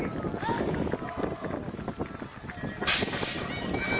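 BMX starting gate dropping about three seconds in, with a short burst of hissing air from its pneumatic release, over the chatter and calls of a crowd at the start.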